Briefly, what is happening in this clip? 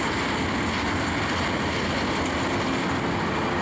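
Freight train of tank cars rolling past at close range: a steady, loud noise of steel wheels running on the rails.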